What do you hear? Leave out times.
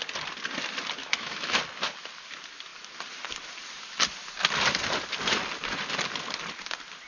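Plastic tarp rustling and crinkling in loud bursts as it is pulled and folded over gear, against steady rain pattering.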